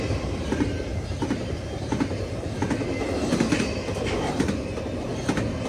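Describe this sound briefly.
Long freight train's cars rolling past: a steady rumble of steel wheels on rail with rapid, irregular clicking as wheels cross rail joints.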